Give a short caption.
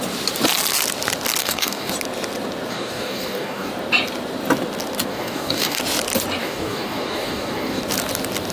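Steady road noise inside a moving car.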